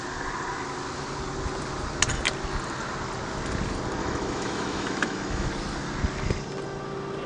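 Steady engine-like hum with a few low tones, broken by a few sharp clicks and low thumps.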